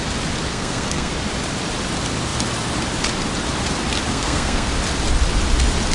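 Rain falling steadily, with single drops ticking sharply now and then. About four and a half seconds in, a low rumble comes up and the whole grows louder.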